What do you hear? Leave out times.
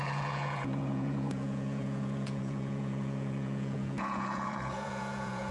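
Ferrari F12berlinetta's 6.3-litre V12 starting up.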